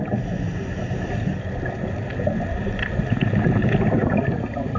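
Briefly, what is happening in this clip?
Underwater sound picked up through a camera housing.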